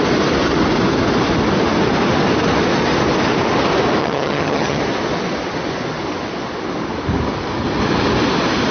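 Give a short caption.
Ocean surf breaking and washing over low rocks at the shoreline.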